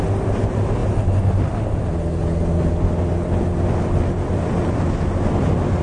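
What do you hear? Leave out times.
Honda CB1000R inline-four motorcycle engine, heard from the rider's position.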